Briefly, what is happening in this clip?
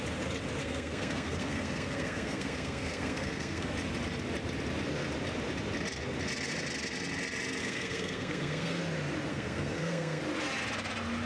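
Several Trans-Am race cars' V8 engines running as the cars roll slowly down pit lane.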